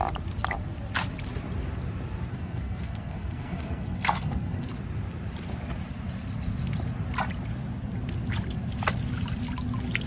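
Water dripping and sloshing as a wet cast net is lifted and worked through by hand in shallow water to pick out fish, with scattered short splashes and drips over a steady low background rumble.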